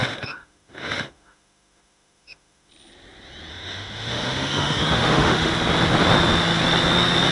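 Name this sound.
quadcopter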